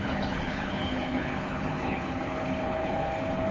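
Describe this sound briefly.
Class 465/9 Networker electric multiple unit under way, heard from on board: a steady whine from its GEC Alsthom GTO-VVVF traction inverter and motors over rumbling wheel and rail noise. The whine edges slowly up in pitch.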